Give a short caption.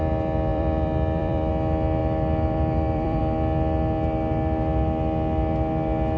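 Jet airliner's turbofan engine heard from inside the cabin during the climb after takeoff: a loud, steady roar with several steady humming tones held throughout.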